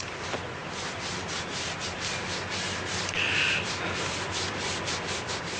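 Hands rubbing and shaping wet clay on a turning potter's wheel, a quick, even rhythm of rubbing strokes.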